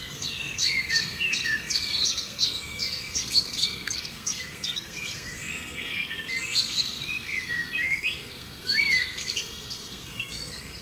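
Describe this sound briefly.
A chorus of small birds chirping and twittering, many quick high chirps overlapping, over a low steady background hum.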